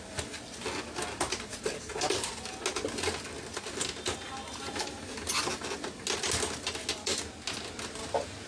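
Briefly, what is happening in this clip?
Irregular clicks, taps and knocks of plastic parts being handled and worked loose inside an open Epson L1300 inkjet printer.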